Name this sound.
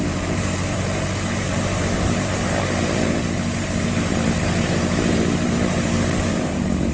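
aircraft engine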